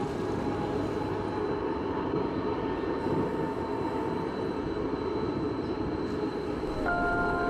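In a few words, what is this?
tram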